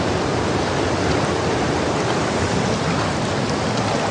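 Steady rushing noise of choppy river water washing against a rocky bank.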